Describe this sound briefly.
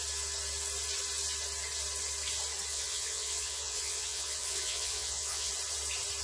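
Shower water running in a steady hiss.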